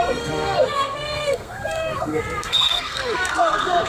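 Many voices of sideline spectators and players shouting and yelling over one another during a youth football play. A brief high whistle sounds about three seconds in.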